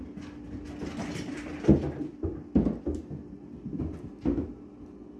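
A few dull thumps with scuffling in between, about two, three and nearly four and a half seconds in: cats jumping down from the tops of the kitchen cabinets and landing and scrambling on the tile floor.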